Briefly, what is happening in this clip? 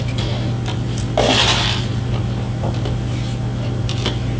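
Cardstock 3D letter shaker box being handled and tilted.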